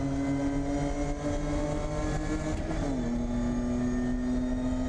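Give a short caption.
BMW E30 race car's engine heard from inside the stripped cabin at racing speed, over a steady rush of road and wind noise.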